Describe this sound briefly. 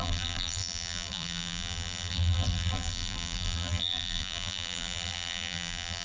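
Indoor volleyball rally: a handful of sharp slaps and knocks as the ball is hit and played, over a steady low hum in the hall.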